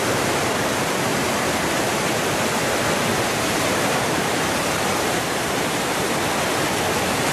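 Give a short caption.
Whitewater of Lava Falls rapid on the Colorado River, rushing steadily: a dense, even wash of churning water with no letup.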